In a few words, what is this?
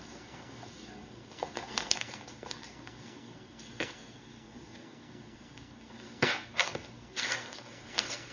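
kitten claws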